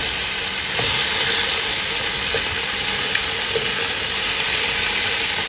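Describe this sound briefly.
Chicken pieces sizzling as they are pre-fried in hot oil in a pot, with a few light clicks as they are turned.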